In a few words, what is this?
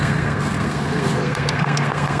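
handclaps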